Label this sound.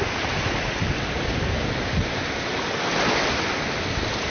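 ocean waves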